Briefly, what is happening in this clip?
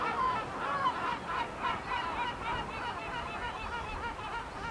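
Birds calling.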